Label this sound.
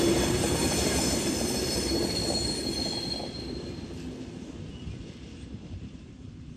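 locomotive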